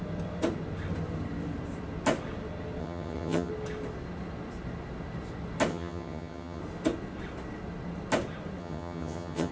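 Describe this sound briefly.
ARTAS robotic hair-transplant system harvesting follicular units.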